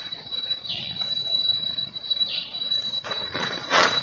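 Footsteps crunching through dry fallen leaves near the end, over a steady high-pitched insect drone. Two short falling calls sound about a second in and again midway.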